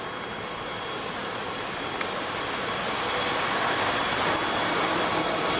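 Trolleybus approaching and passing close by: a steady electric hum with a few held tones over tyre and road noise, growing louder as it nears.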